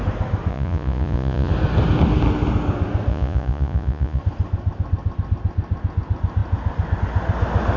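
Motorcycle engine idling with an even, low beat, while vehicles pass on the road twice, swelling and fading about one and a half and seven and a half seconds in.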